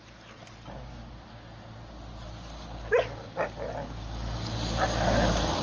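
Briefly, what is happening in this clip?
Two young German Shepherds play-fighting.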